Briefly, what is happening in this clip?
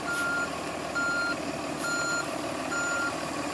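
Freightliner M2-106 box truck's diesel engine running while the truck manoeuvres.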